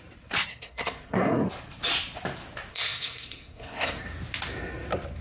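Steel cover panels of a battery charger's sheet-metal case being unscrewed and handled: scattered clicks, short scrapes and light metallic clatter.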